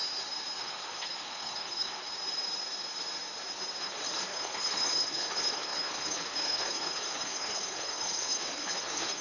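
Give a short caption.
Vial washing and drying machine running.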